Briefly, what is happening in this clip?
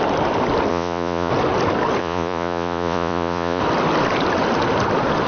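Fast-flowing mountain river rushing over rocks: a steady, even wash of moving water.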